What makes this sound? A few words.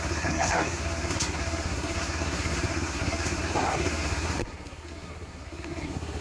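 scooter engine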